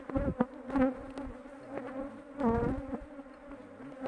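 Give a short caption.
Honeybees buzzing in a crowd around an opened hive: a steady, slightly wavering low hum, broken by frequent sharp knocks and bumps.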